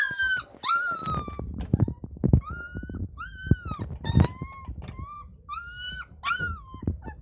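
Young puppies whining: a string of about ten high, arching whines, each about half a second long, with a few soft knocks and scuffles between them.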